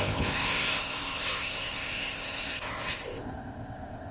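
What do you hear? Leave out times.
Grinder with a cutoff wheel cutting diamond plate in three loud bursts.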